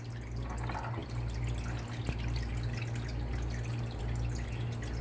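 Sweetened condensed milk pouring in a thick stream from a can into a plastic blender jar, with soft liquid dripping sounds, over a low steady hum that dips about once a second.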